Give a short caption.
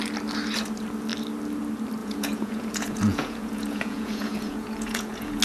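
Close-up mouth sounds of eating balbacua, slow-boiled meat and skin eaten by hand: biting, wet chewing and scattered smacking clicks, over a steady low hum.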